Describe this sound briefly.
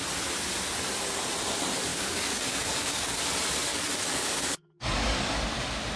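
Waterfall pouring close by: a steady, loud rush of falling water.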